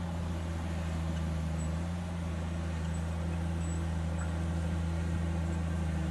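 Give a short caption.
Heavy diesel engine of earth-moving machinery running steadily at a constant speed, a low drone that grows slightly louder over the stretch.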